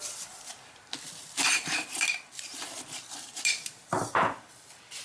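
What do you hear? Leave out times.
Glass jar clinking and knocking as perilla leaves are packed into it by hand and pressed down with wooden tongs. Soft rustling runs between several sharp, ringing clinks.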